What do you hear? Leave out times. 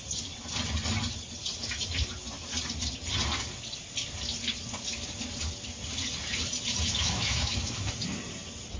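A kitchen sink tap running, water splashing into the basin, with occasional knocks of things handled under the stream.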